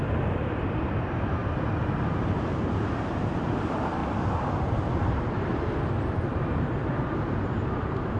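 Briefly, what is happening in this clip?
Jet airliner engines running with a steady rumble.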